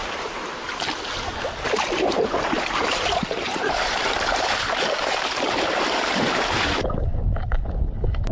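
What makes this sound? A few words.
underwater ambience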